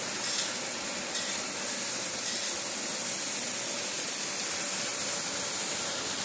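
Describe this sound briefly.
Vegetable strips sizzling as they are stir-fried in a metal wok, with the spatula clicking and scraping against the pan.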